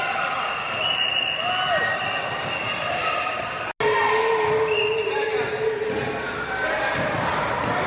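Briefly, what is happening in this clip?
Youth basketball game in a gymnasium: a basketball bouncing on the hardwood floor and sneakers squeaking several times as players cut and stop, over the chatter of spectators' voices.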